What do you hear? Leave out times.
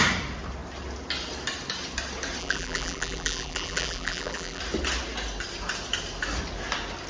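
Butchers' knives scraping and slicing as a calf's hide is skinned off the carcass, with many small metallic clicks, two sharp knocks, and water running steadily over the floor.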